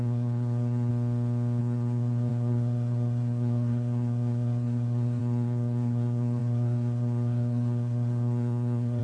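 Steady electrical mains hum on the broadcast audio line: a low buzz with a ladder of even overtones that does not change. The rocket itself is not heard.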